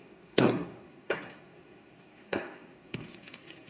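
About four sharp clicks and knocks, the loudest about half a second in, the last trailing into a short rattle: flush wire cutters trimming thin 30-gauge beading wire and being handled and set down on the tabletop.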